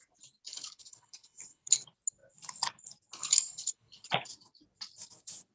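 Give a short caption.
Scissors snipping through paper in short, irregular cuts, with paper crackling between them, a few snips sharper than the rest.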